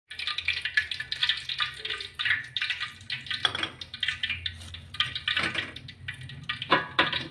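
Hot cooking oil crackling and sizzling in a wok after fried fish have been lifted out, the heat turned off. There are a few louder knocks among the crackle.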